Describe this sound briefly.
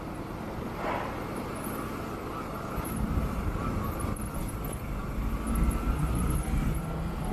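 Motorcycle engine running at low speed in slow city traffic, with road and traffic noise.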